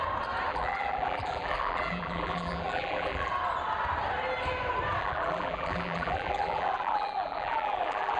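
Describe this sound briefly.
Gym crowd noise, many voices shouting and calling at once.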